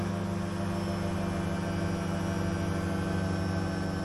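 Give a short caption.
Light high-wing aircraft's engine and propeller droning steadily in flight, heard from inside the cockpit.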